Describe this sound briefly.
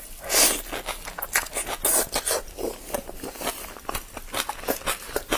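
Close-miked eating sounds of whole shrimp in chili sauce being bitten and chewed: a dense, irregular run of shell crunches and crackles.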